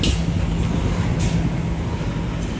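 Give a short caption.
Steady low hum of a vehicle engine running close by in city street traffic.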